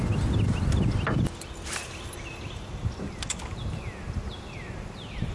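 A low rumble with a couple of sharp clicks that cuts off suddenly about a second in, leaving quieter background where birds call with repeated short falling chirps, interrupted by a sharp click or two.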